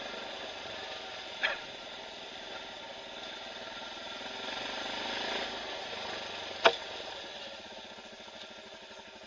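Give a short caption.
Off-road dirt bike engines running steadily at low trail speed, with a few sharp knocks along the way.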